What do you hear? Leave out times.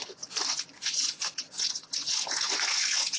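A trading card pack wrapper being torn open and crinkled by hand.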